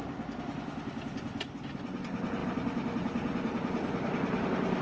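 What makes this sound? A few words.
locomotive engine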